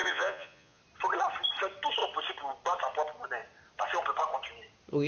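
Speech only: a person talking in short phrases with brief pauses, with the thin sound of a telephone line.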